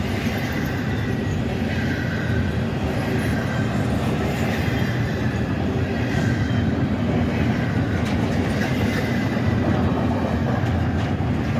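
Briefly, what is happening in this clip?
Double-stack container cars of a freight train rolling past close by: a steady rumble with the clickety-clack of wheels over rail joints, and faint, wavering wheel squeals that come and go.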